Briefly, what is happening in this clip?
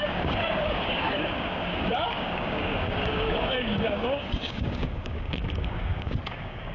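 Small river's water rushing steadily over and around a log jam of fallen trees.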